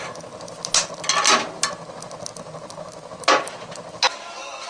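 Fire burning in a stove's firebox, crackling over a low rumble, with about five sharp pops, the loudest about a second in and at three and a half seconds.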